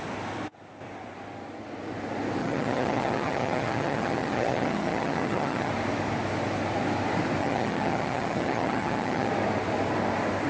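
Steady background noise of a busy indoor mall atrium: a wash of crowd murmur and ventilation hum. The sound briefly cuts out about half a second in, then swells back up over the next two seconds and holds steady.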